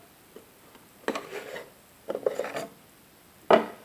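Wooden cover of an oak-cased clockwork fly trap being handled and lifted off its mechanism compartment: two short stretches of wood scraping and rubbing on wood, then a sharp knock near the end.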